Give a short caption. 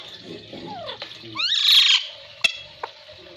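Alexandrine parakeets calling: soft gliding chatter.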